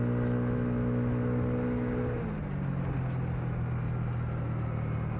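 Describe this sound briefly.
Motor scooter engine under way, its note rising as the throttle opens and dropping as it eases off, several times over.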